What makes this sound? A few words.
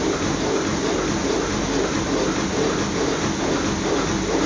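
bag-making machine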